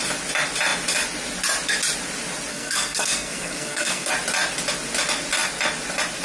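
A cooking utensil scraping and knocking against a frying pan as chicken pieces are stirred, in short irregular strokes about two a second. A steady faint sizzle runs underneath.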